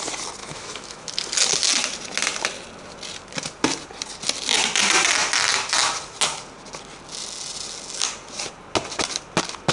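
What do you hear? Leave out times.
A corrugated cardboard box being folded into shape by hand: irregular crackles and knocks as the flaps bend and crease.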